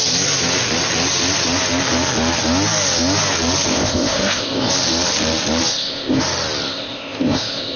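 Villager BC1900X two-stroke petrol brushcutter running with its nylon-line head cutting grass, the engine speed rising and falling again and again; it eases off near the end.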